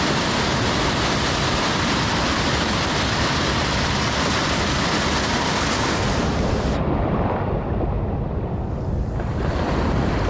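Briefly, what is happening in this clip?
Small waves breaking and washing up a sandy beach.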